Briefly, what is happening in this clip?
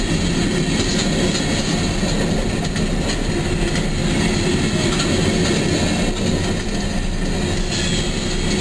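Empty coal cars of a freight train rolling past close by on curved track: a steady, loud rumble and rattle of steel wheels on rail, with a clickety-clack over the rail joints.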